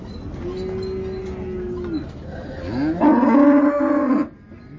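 Cattle mooing: a steady call about a second in, then a louder moo about three seconds in.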